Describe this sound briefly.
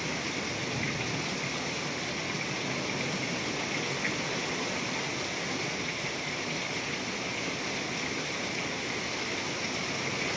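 Heavy thunderstorm rain pouring down steadily, driven by strong wind gusts.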